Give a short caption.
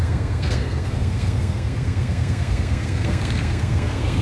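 Seaside ambience made up mostly of a steady low rumble of wind buffeting the phone's microphone, with a few faint clicks.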